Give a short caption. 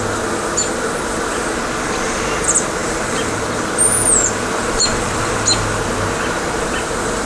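A steady, even buzzing drone, with birds chirping over it.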